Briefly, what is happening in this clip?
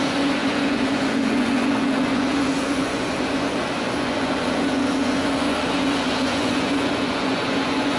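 Jet airliner engines running at a steady level, a constant low hum over an even rushing noise that holds without rising or falling.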